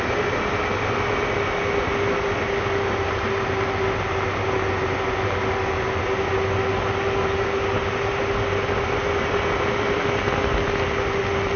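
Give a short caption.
A motor vehicle's engine running steadily.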